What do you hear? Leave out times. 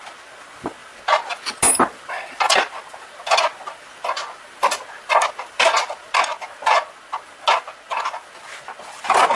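Wrench working the brass fuel-line fitting on a mechanical fuel pump.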